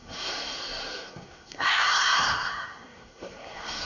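A woman breathing deeply while recovering from exercise: a faint breath in, then a louder, long breath out starting about two seconds in and fading away.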